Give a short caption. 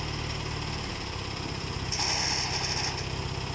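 Diesel engine of an Escorts mobile crane running steadily as a low drone while it holds a steel beam.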